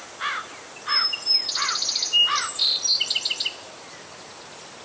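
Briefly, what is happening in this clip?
Birds singing over a steady outdoor hiss.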